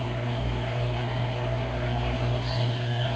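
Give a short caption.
Hot-air rework station blowing steadily onto a BGA NAND chip to melt the solder under it: an even airflow hiss with a low hum and a faint constant whine.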